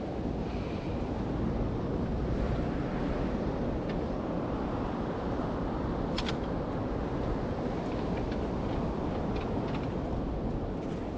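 Steady low rumble of wind buffeting the microphone over open sea water. A few light clicks come through it, the sharpest about six and a half seconds in.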